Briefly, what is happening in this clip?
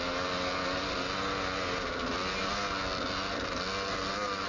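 Off-road motorcycle engine heard on board while riding a dirt trail, its pitch rising and falling again and again with the throttle.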